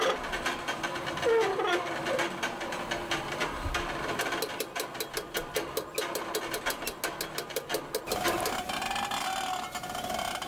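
Hand-cranked intonarumori-style noise machines, wooden boxes with horns, being played. A falling whine at the start gives way to a fast, even clicking rattle in the middle, then a wavering steady drone near the end.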